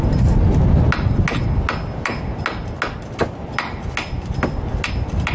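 A hammer driving a nail into wood with a quick, steady run of strikes, about three a second. The strikes start about a second in.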